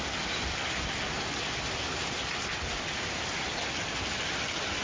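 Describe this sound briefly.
Heavy rain mixed with hail pelting a corrugated metal roof and rooftop solar panels: a steady hiss dotted with sharp ticks of hailstones striking.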